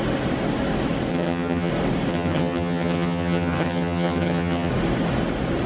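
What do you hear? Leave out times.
Steady mechanical drone of running shop machinery: a constant noise with a low hum and a few steady tones, unchanging throughout.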